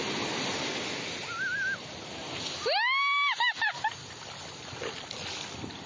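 Sea surf washing on the beach, with short high voices and one loud high-pitched squeal about two and a half seconds in, rising and falling, followed by a few short broken cries.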